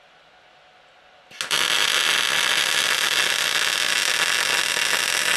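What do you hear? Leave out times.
MIG welder arc welding the steel snout of a torque converter.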